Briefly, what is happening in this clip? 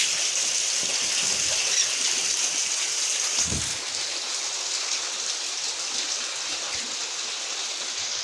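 Heavy rain pouring down steadily, an even dense hiss of water on paving, plants and roof.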